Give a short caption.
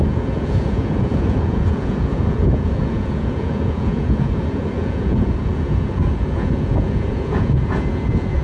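Two Indian Railways passenger trains running side by side on parallel tracks, heard from aboard one of them.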